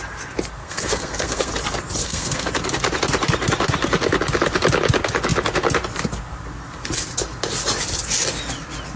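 Small plastic food container with a little water and dish soap being shaken hard to whip up bubbles: a quick, continuous rattling clatter, thinning out in the last few seconds.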